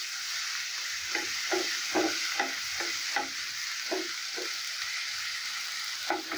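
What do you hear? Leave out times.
Julienned potato strips sizzling steadily as they fry in oil in a frying pan, with a wooden spatula knocking and scraping against the pan now and then.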